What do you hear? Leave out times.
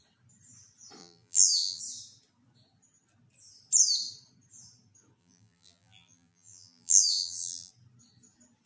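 A female white-eye (pleci) gives short, high chirping calls, each opening with a quick downward sweep.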